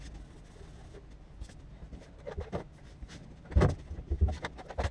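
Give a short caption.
Scattered sharp clicks, taps and knocks of tools and wooden trim being handled on a workbench.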